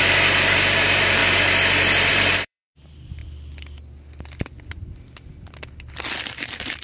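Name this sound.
car engine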